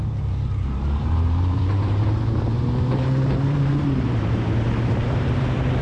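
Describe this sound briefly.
SMC Barossa 250 quad's twin-cylinder engine running at road speed under heavy wind noise on the microphone.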